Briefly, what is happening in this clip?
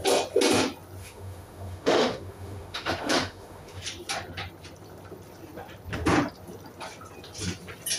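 Meat-and-potato curry simmering under the lid of an aluminium pot on a gas hob.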